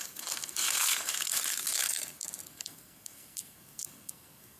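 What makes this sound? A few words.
rustling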